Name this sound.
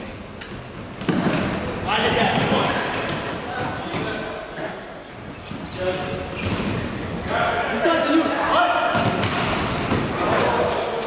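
futsal game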